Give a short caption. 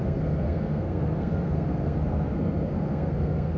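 Airbus airliner's jet engines and airflow heard from inside the cabin in flight: a steady low drone with a faint steady hum in it.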